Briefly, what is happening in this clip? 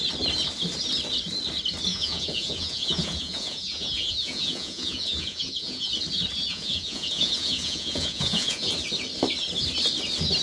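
A flock of young chicks, several weeks old, peeping without a break in a dense chorus of rapid high chirps. Scattered taps and rustles come from them pecking in the hay.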